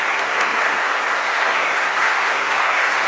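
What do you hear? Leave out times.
Concert audience applauding, a dense, steady round of clapping that stays at an even level.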